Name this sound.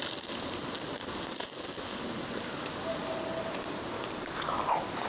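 sizzling food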